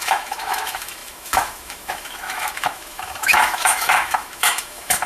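Wooden tortilla press being closed and pressed down on a ball of masa: a handful of sharp wooden knocks and clacks from the hinged boards and handle, with the plastic lining rustling between them.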